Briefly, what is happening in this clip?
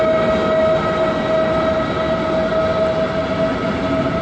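Electric-hauled intermodal freight train of pocket wagons carrying semi-trailers rolling steadily past.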